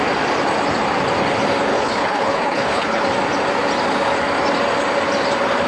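Steady outdoor street noise: an even, unbroken rush with a constant faint hum.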